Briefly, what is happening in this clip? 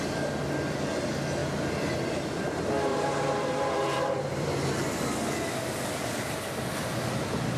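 Norfolk Southern freight trains passing at speed close by: a steady rumble and clatter of steel wheels over the rail joints from autorack and double-stack intermodal cars.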